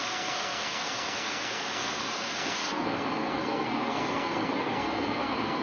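Steady rushing noise with no rhythm or pitch. About halfway through it changes tone, with less hiss at the top and more in the middle, and it cuts off suddenly at the end.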